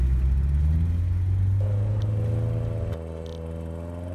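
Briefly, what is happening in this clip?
Nissan 240SX engine revving hard as the car accelerates through snow, its pitch rising and falling with the throttle.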